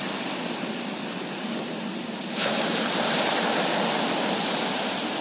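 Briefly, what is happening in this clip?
Sea surf breaking on a sandy beach: waves crash and wash up the shore, swelling and easing in about five surges.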